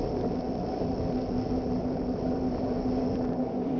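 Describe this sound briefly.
Cyclocross bike tyres rolling on asphalt: a steady road rumble with a low hum, picked up through a camera mounted on the bike's fork and chain stay.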